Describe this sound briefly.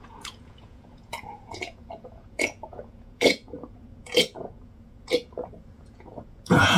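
Close-miked wet chewing and lip-smacking of soft yam fufu with egusi soup eaten by hand.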